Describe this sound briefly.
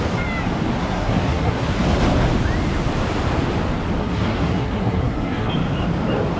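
Ocean surf: waves breaking and washing over rocks and sand in a steady, loud rush, with some wind on the microphone.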